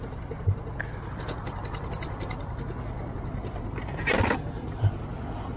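Small handling noises close to the microphone: a soft bump, a quick run of light ticks, then a short, louder scrape about four and a half seconds in.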